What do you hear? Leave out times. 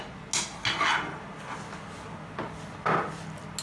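Metal spoons scraping and clinking against a frying pan and a stainless steel mixing bowl as cooked leeks are spooned across. A few sharp knocks.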